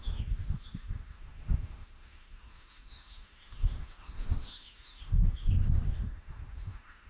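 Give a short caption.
Small birds singing and chirping steadily, with low rumbling buffets against the microphone several times.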